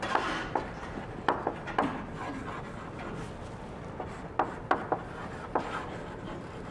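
Chalk tapping and scraping on a blackboard as someone writes: irregular sharp taps with short scratchy strokes between them, a cluster in the first two seconds and another about four to six seconds in.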